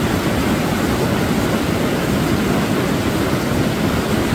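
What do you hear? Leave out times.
Whitewater rapids rushing steadily, with wind buffeting the microphone in irregular low rumbles.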